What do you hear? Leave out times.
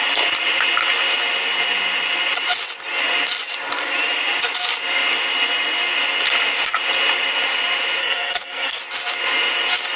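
Stick (electrode) arc welding on a bent steel tube: a steady crackling hiss of the arc with scattered sharp pops, breaking off briefly a few times between welds.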